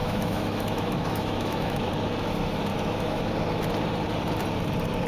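Toyota Land Cruiser HDJ100 4x4 driving steadily up a packed-snow track: a constant engine drone with tyre and road noise, no change in pace.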